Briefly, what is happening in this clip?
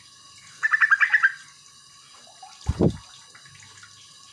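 Yellow-vented bulbul giving short, rapid, bubbly chattering calls.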